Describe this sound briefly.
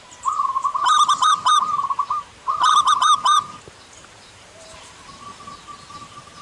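Zebra doves (perkutut) cooing.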